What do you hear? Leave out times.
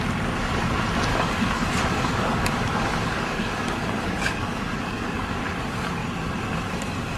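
Steady road and engine noise heard from inside the cab of a 2004 Toyota Tacoma pickup on the move, a low even rumble with a few light clicks.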